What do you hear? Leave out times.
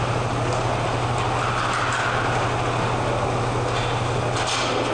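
Roller hockey play in an indoor rink: a steady low hum under general game noise.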